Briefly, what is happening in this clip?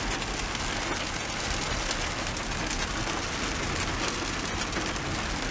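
Heavy rain pelting the roof and windshield of a moving car, heard inside the cabin, mixed with the hiss of tyres on the wet road.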